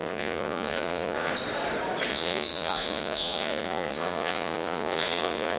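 Fencing shoes squeaking and tapping on the piste during footwork in an épée bout: many short high squeaks and light steps, several a second, over a steady murmur of voices in a large hall.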